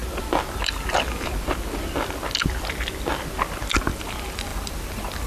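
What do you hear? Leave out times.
A person chewing and biting into grilled field rat eaten by hand, with irregular sharp crunches, a few much louder than the rest.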